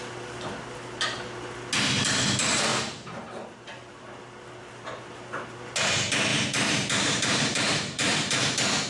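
Hammer blows on the sheet steel of a pickup bed's wheel well: a quick run of sharp, ringing strikes about one and a half seconds in, a few lighter knocks, then a steady series of blows, nearly four a second, from about five and a half seconds in.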